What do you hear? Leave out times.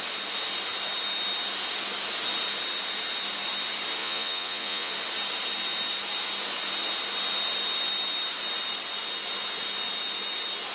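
Electric dog-grooming machine running steadily: a constant rush of air from its motor with a thin high whine held throughout.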